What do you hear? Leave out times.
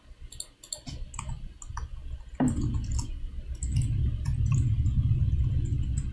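Typing on a computer keyboard: bursts of key clicks with short pauses between them, over a low rumble.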